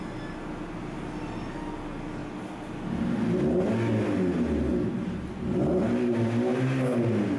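Honda Civic's four-cylinder engine idling through a tuned exhaust system, then revved twice, each rev rising in pitch and falling back to idle.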